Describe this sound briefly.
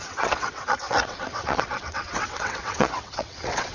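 Dog panting, with footsteps crunching over dry ground and dead leaves.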